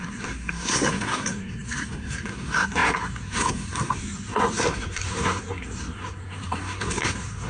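Wooden boards being handled and set against a miter saw: a few scattered light knocks and scrapes of wood, the sharpest about four and a half seconds in, over a faint steady low hum. The saw is not running.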